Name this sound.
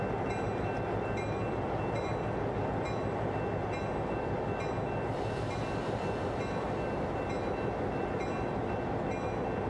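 diesel locomotive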